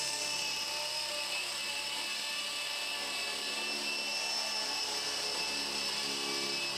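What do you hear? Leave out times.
Small electric RC helicopter flying, its motor and rotor giving a steady high-pitched whine.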